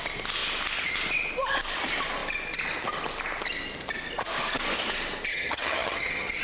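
Men's doubles badminton rally: a quick series of racket strikes on the shuttlecock, sharp clicks about once a second, over the steady murmur of a crowd in a large hall.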